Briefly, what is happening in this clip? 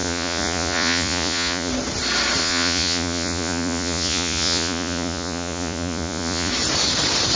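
Pressure washer (jet wash) lance spraying inside a cast-iron carronade bore to blast out the old wadding, a steady hiss with a low hum under it as dirty water pours and splashes out of the muzzle.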